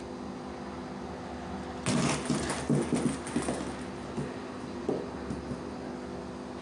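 A cat inside a cardboard box batting at a ping pong ball through holes in the lid: a quick flurry of knocks and scratches on the cardboard about one and a half seconds in, then a few lighter taps.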